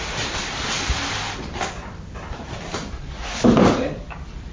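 Styrofoam packing tray sliding and scraping against the inside of a cardboard monitor box as it is pulled out, with a short louder scrape a little under three and a half seconds in as it comes free.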